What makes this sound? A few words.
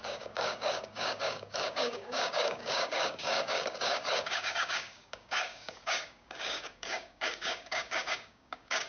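sandpaper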